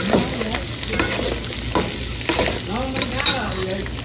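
Beef and pork chorizo with eggs frying in a pan and being stirred, with a utensil knocking against the pan about five times.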